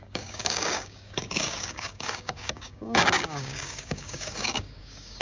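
Snow being swept and scraped off a car's window with a hand-held snow brush, in several separate scraping strokes.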